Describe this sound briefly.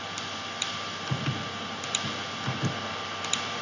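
Typing on a computer keyboard: short clusters of key clicks separated by pauses while dates and times are entered.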